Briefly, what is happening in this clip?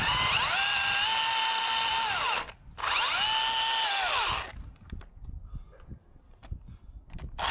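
Battery-powered top-handle chainsaw run in five short bursts on the trigger.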